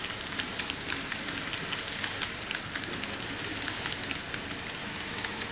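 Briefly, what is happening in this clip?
N-gauge model passenger coaches rolling along the track: a light, fast clatter of small metal wheels clicking over the rail joints, with a steady hiss under the clicks.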